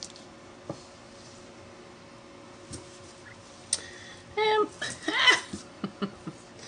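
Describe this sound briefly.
Craft supplies being handled on a tabletop.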